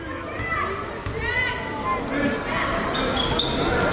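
Basketball bouncing on a hardwood gym floor at the free-throw line, with several knocks, over the chatter of voices echoing in a large gym. High, shrill voices join near the end.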